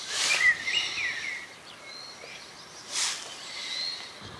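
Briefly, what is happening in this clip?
Small birds chirping and twittering in short high calls, with a few brief soft rustles.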